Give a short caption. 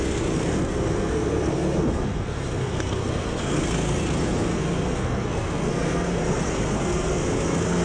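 Go-kart engine running hard from the driver's seat, its pitch climbing on the straights and falling away several times as the kart lifts off for corners, over a constant low rumble.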